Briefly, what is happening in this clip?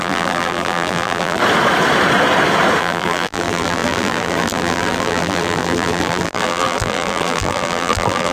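Rushing mountain stream water, a steady rush that jumps in level at each edit cut.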